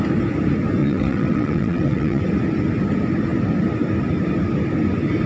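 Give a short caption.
Steady cabin noise of an airliner in flight, heard inside the passenger cabin: an even rumble of engines and airflow, with a faint steady whine above it.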